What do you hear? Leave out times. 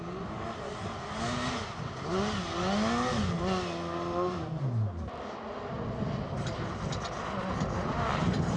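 Rally cars driven flat out on gravel stages, one after another. Their engines rev hard and fall back repeatedly through gear changes, over the noise of tyres on loose gravel.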